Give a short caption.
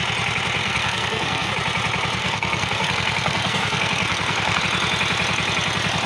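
CHANG TUO 12 hp power tiller's single-cylinder diesel engine running steadily, an even chugging that holds without a break.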